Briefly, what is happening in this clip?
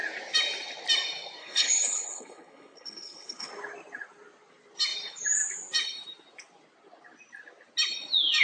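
Forest birds calling.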